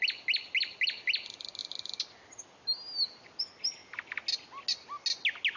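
Nightingale singing: it opens with a fast run of loud repeated down-slurred notes, then a short buzzy rattle and a single rising-and-falling whistle, and near the end another quick run of repeated notes.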